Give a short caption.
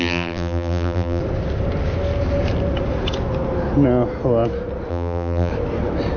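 Heavy recovery truck's diesel engine running steadily, with the clink and rattle of alloy rigging chain links being handled against a steel hook.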